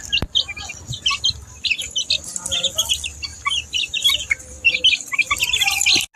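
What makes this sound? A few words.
chicks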